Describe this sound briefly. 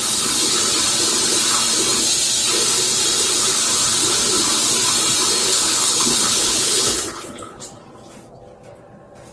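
Bathroom sink tap running steadily while a face is rinsed under it, washing off a face mask.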